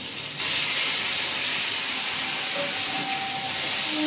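Crushed elephant apple (chalta) frying in hot oil in a steel kadai: a steady loud sizzle that jumps louder about half a second in.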